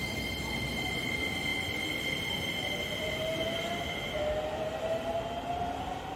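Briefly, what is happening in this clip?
Shin-Keisei electric commuter train pulling out and accelerating away, with a steady rumble of wheels on the rails.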